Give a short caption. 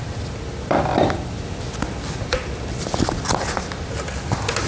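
Scattered light clicks and small knocks of handling, with the grinder switched off: an angle grinder fitted with a dust shroud being set down on a wooden floor, and a dust mask being adjusted.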